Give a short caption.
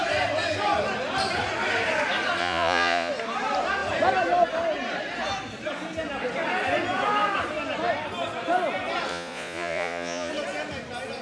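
Crowd of spectators chattering: many voices talking over one another at once.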